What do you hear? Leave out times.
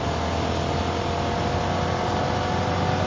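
2021 Yamaha MT-07's parallel-twin engine through its stock exhaust, pulling up through the gears.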